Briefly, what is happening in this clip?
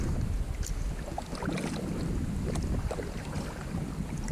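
Wind rumbling on the microphone over faint water and hull sounds from a kayak on a creek, with a few light clicks and knocks.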